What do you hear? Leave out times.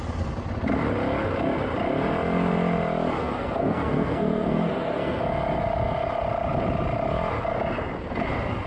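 Yamaha dirt bike engine running as the bike is ridden along a trail, its pitch rising and falling with the throttle.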